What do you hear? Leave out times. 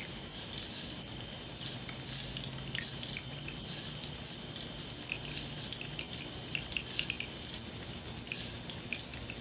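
Night insects chirring in one steady, unbroken high-pitched drone.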